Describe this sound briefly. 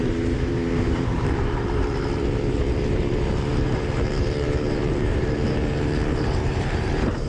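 Small motorcycle engine pulling away from a stop.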